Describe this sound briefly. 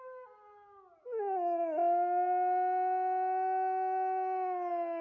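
Siberian husky howling along with a howl played on a phone.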